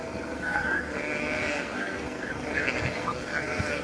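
A large flock of Dohne ewes bleating, with several calls at different pitches overlapping one another.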